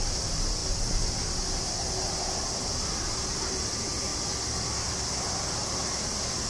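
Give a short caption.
Jet engines of a Boeing 767 freighter running at taxi power as a low, steady rumble, under a continuous high-pitched insect chorus.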